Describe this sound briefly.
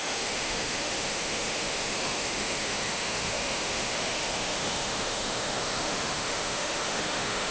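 Steady rush of a waterfall.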